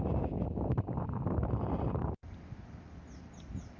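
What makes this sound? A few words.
wind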